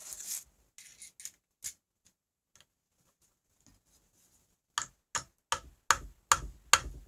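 A flathead screwdriver tapping the stator of a 1995 Polaris Indy 600 snowmobile engine from behind to knock it loose: a steady run of sharp metal taps, about two to three a second, starting about five seconds in. A few lighter clicks and some handling noise come before it.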